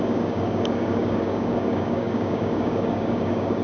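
Steady, even background hum and hiss with no distinct events.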